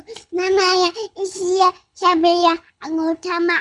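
A toddler singing in about four short phrases of high, held notes, with brief pauses between them.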